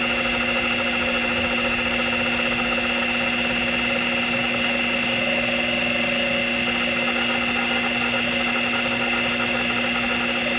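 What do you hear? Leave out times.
Opened Seagate ST-212 MFM hard drive running a seek test: the spindle motor gives a steady high whine while the head actuator steps the arms back and forth continuously. The heads are bent clear of the damaged platter, so there is no scraping.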